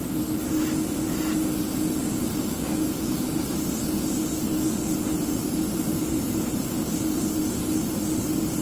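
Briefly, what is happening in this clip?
Airbrush spraying thinned model paint in a fine mist: a steady hiss of air over the constant hum of a running motor.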